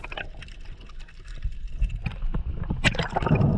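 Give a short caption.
Water sloshing and splashing close to the microphone.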